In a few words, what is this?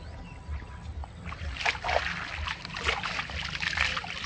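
water splash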